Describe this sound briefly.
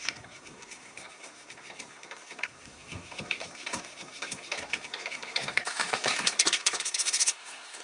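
A hand edge tool scraping and shaving the glued wooden patches on a child's rocking-chair rocker held in a bench vise, trimming them down flush.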